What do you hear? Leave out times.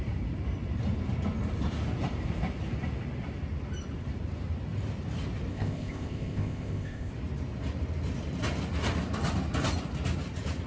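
Long freight train of covered sliding-wall wagons rolling past: a steady rumble of wheels on rail.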